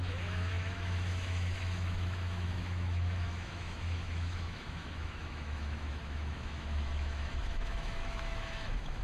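Small electric RC speedboat motor whining on throttle, its pitch rising as it spins up, with hiss from the propeller and spray. It eases off in the middle, comes back and cuts off sharply near the end, over a steady low rumble.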